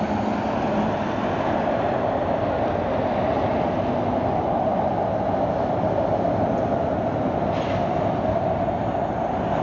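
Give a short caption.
Twin jet engines of a Blue Angels F/A-18 Hornet running at high power.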